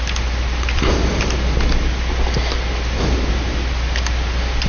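Keystrokes on a computer keyboard: single key clicks at irregular spacing as characters are typed, over a steady low hum and hiss.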